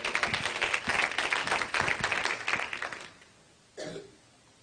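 Audience applauding, the clapping dying away a little over three seconds in. A single short noise about four seconds in.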